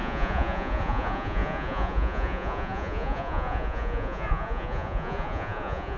berlin, sonnenallee: vor o tannenbaum - the city, the country & me: in front of pub o tannenbaum
traffic noise, noise from inside the pub and a short intervention by francesco cavaliere
the city, the country & me: june 7, 2012